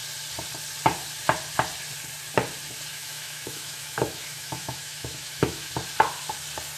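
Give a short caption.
Butter and chopped garlic sizzling in a stainless steel saucepan while a wooden spoon stirs and knocks against the pan. The sizzle is steady, and the spoon's knocks come singly.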